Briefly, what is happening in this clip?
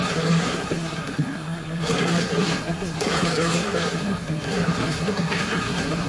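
Usha treadle sewing machine running steadily, its needle stitching through cotton cloth.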